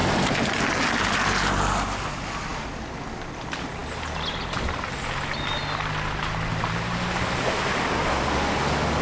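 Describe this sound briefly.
Cars driving slowly through a shallow flooded ford, with engines running and tyres swishing through the water.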